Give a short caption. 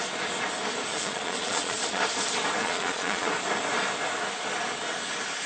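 Oxy-acetylene torch fitted with a cutting head, its flame burning with a steady rushing hiss while heating a steel part to brazing temperature.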